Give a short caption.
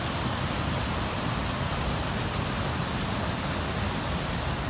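River water running high in spring flood, rushing through white-water rapids in a steady roar.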